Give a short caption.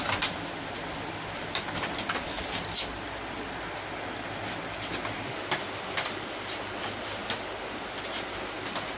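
Split bamboo strips clicking and rattling against each other as they are woven by hand into a lattice panel.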